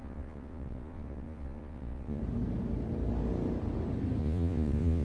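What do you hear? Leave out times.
Road traffic on a city street.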